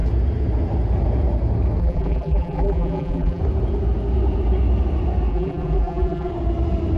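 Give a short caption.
MTR Kwun Tong Line metro train running, heard from on board: a steady low rumble of wheels on rail.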